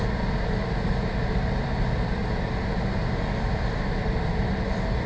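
Steady low background rumble with no distinct events, like an air conditioner or fan running.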